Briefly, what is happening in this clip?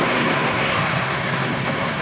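A motor vehicle passing at a distance.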